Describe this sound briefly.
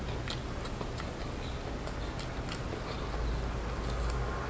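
A person chewing fried chicken with the mouth close to the microphone.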